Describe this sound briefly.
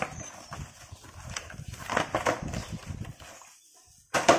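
Cardboard boxes being handled and lifted off a stone surface: irregular rustling and knocks.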